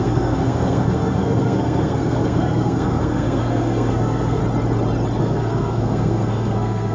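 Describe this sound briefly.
A 1993 Ford Explorer's 4.0-litre OHV V6 idling steadily, heard from inside the cab. It is the fast warm-up idle after a cold start, settling lower.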